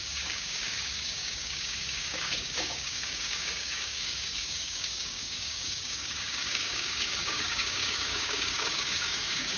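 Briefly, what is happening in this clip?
Water spraying steadily from a garden hose and splashing onto a concrete pen floor and a pig's back.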